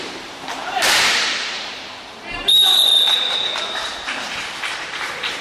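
A loud scraping swish about a second in, then a referee's whistle blown once, a steady shrill blast of about a second, the loudest sound, stopping play around the net.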